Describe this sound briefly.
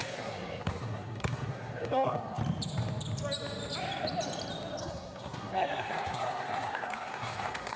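Live basketball court sound: a ball being dribbled on a hardwood floor while players call out to each other, in a large, empty arena.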